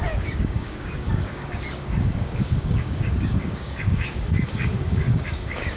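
Great crested grebe chicks giving short, high begging calls over and over, thickest in the second half, as an adult feeds them, over a low uneven rumble.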